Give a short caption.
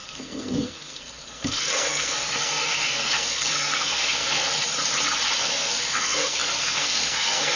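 Tap water running into a sink.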